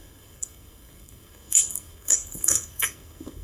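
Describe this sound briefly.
Close-miked eating mouth sounds: irregular sharp, wet lip smacks and mouth clicks while chewing.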